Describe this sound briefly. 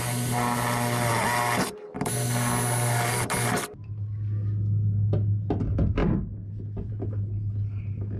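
Power drill boring rivet holes through a bonnet strut bracket and the sheet-metal bonnet.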